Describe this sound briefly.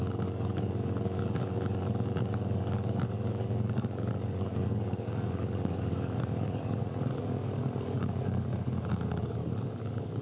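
Motorcycle engine running steadily at a low, even speed, its pitch drifting slightly up and down, as from the TV camera motorbike riding just ahead of the riders.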